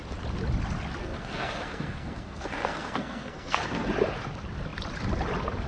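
Kayak paddle strokes splashing in the water, roughly one a second, over low rumbling wind buffeting the microphone.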